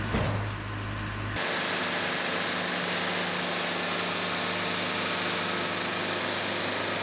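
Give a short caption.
Wood-Mizer LT70 Super Wide band sawmill running steadily as its band blade saws through a knotty pine log.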